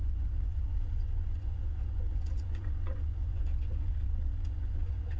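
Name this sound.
boat engine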